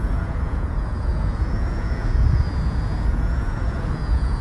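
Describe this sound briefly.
XK K110S mini RC helicopter in flight, its brushless motor and rotor making a thin high whine that keeps swinging up and down in pitch as it is flown, over a low steady rumble.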